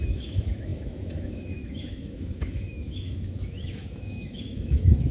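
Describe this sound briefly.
Outdoor forest-river ambience.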